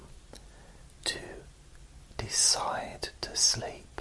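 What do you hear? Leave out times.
A person whispering in soft phrases broken by short pauses, with strong hissing on the s sounds.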